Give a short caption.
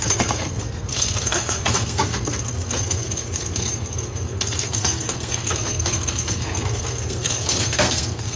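Kittens scampering and pouncing on a hard floor while chasing a feather teaser: many light, irregular taps and scuffs of small paws.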